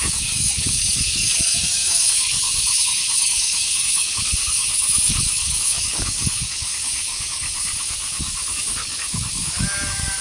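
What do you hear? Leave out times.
A leashed dog panting and rustling about in dirt and weeds over a steady high hiss, with irregular low thuds.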